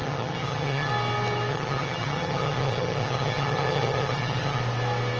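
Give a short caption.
A steady low hum, with faint sustained tones at several pitches above it that come and go.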